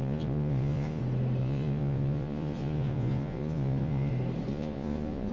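Steady low vehicle engine hum heard inside a car's cabin, swelling and dipping slightly, with a few faint clicks.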